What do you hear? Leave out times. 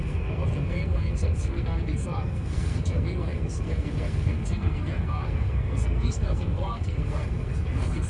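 Steady low road and traffic rumble inside a Tesla's cabin as it creeps along in stop-and-go traffic beside trucks, with a faint radio voice reading a traffic report underneath.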